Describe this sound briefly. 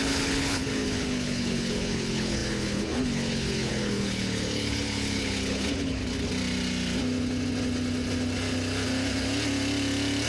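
Greenwood Corvette race car's V8 heard from inside the cockpit, at full throttle.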